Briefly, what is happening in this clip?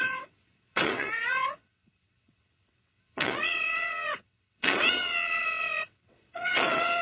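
A cat meowing over and over, about a dozen separate cries. The first several are long and clearly pitched; the later ones are shorter and raspier.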